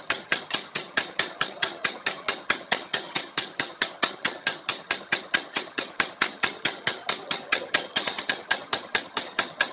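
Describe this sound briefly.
Mechanical power hammer striking a steel trowel blade on its anvil in a fast, even rhythm of blows.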